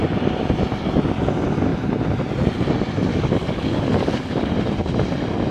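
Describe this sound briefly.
John Deere combine harvester and tractor running side by side while the combine unloads corn into a grain cart: a steady, dense drone of engines and harvesting machinery.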